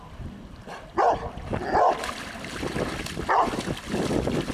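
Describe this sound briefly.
A dog barking repeatedly.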